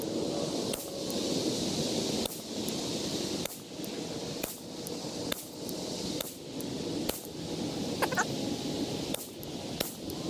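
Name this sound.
rifle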